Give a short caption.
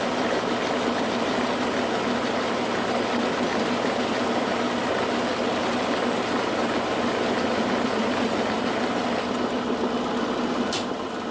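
Milling machine running steadily with an end mill cutting a slot in the workpiece: a constant motor and gear hum with a thin high whine.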